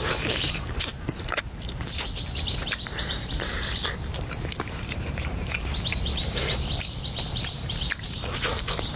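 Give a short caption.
Close-up wet chewing and lip-smacking of someone eating soft stewed pork by hand: a dense, irregular run of short clicks and smacks.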